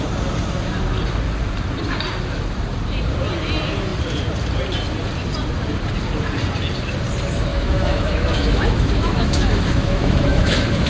Chinatown, Den Haag, Nederland - Gedempte Gracht
Binaural recording on a busy Saturday afternoon.
Zoom H2 with Sound Professionals SP-TFB-2 binaural microphones.
Den Haag, Netherlands, 27 February 2016, 14:30